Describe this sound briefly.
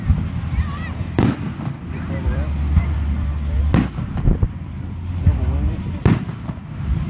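Aerial fireworks shells bursting in a large display.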